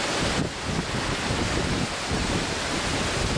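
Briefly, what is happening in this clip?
Storm wind buffeting the microphone over rough sea rushing and breaking along a ship's hull.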